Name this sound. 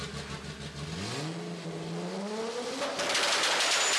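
car engine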